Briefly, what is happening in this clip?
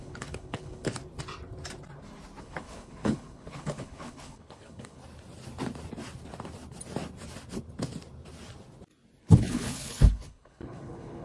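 Household objects being handled: a run of separate clicks, knocks and clatters.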